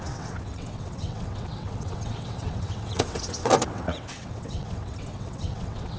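The lid of a grey curbside metal mailbox being opened: a sharp click about three seconds in, then a louder cluster of metallic clicks and a clank around three and a half seconds in, over a steady low outdoor rumble.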